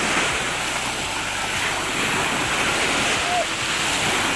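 Ocean surf breaking and washing around the shallows, with wind buffeting the microphone.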